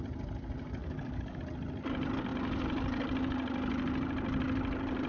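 A small fishing boat's motor running steadily with a low drone and a steady hum. It gets louder about two seconds in and cuts off suddenly near the end.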